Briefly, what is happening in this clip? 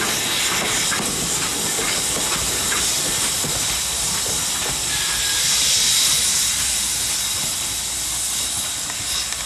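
Norfolk and Western No. 475, a 4-8-0 steam locomotive, rolling past with its tender's wheels and running gear clattering over the rails.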